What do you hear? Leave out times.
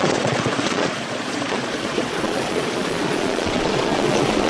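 Small icy woodland brook running over rocks in a little cascade, a steady rushing and splashing of water.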